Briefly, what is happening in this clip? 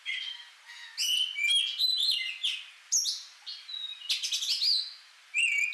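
Oriental magpie-robin (kacer) singing loudly in the agitated 'ngobra' style: a fast, varied run of high whistles, sweeping notes and trills.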